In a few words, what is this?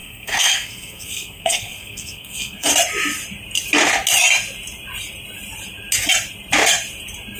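spatula stirring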